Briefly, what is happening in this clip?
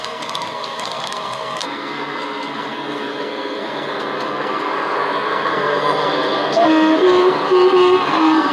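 Model freight wagons rolling on track, their wheels clicking over the rail joints.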